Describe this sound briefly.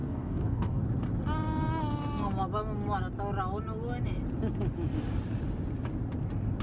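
Steady low rumble of a car heard from inside its cabin.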